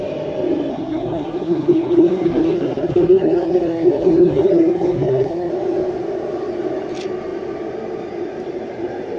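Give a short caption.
Sydney Trains Waratah (A set) electric train pulling out of an underground station: its traction motors whine, rising in pitch as it accelerates.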